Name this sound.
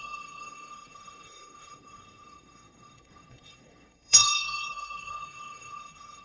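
bell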